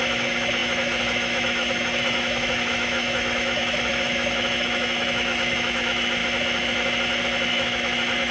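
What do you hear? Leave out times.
Opened Seagate ST-212 MFM hard drive running a seek test: a steady whine and buzz from the spinning platter and the stepper-motor head actuator sweeping the heads back and forth, with no separate clicks standing out. The drive is damaged and no longer stores data, but still spins and seeks.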